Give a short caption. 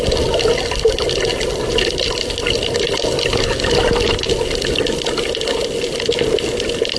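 Underwater sound picked up by a submerged camera: a steady muffled wash of water, dotted all through with small clicks and crackles.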